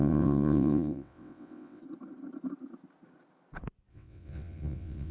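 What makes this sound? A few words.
drill press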